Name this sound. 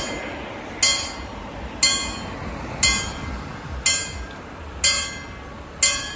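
level crossing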